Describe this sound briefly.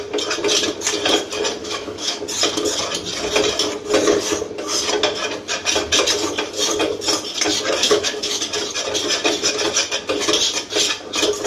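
Cooking utensil stirring and scraping thick, cooked-down milk solids around a kadhai, a continuous rapid scraping with clinks against the pan. The milk has been reduced until its ghee separates out.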